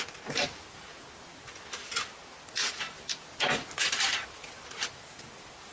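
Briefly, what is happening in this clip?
Thin split-bamboo strips clicking, tapping and rustling as they are woven by hand through a bamboo frame. There are many separate sharp clicks.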